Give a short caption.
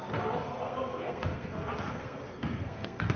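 Basketball bouncing on a hardwood court as players dribble, in short irregular strokes, with the voices of players and spectators calling out at times.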